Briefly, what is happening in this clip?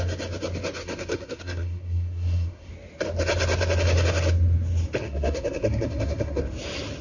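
A thick paintbrush scrubbing black acrylic paint onto a hand-held stretched canvas in back-and-forth strokes: a dry, rasping scrape with a low rumble from the canvas.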